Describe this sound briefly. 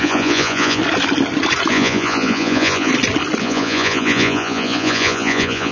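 Rice being washed by hand: a steady rush of water running and sloshing in the vessel.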